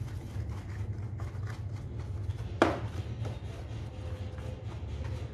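Small paintbrush scrubbing the plastic dust compartment of an Electrolux canister vacuum: quick, repeated brushing strokes. One sharp knock about halfway through is the loudest sound.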